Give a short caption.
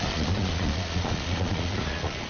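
Railway passenger coaches rolling past close by.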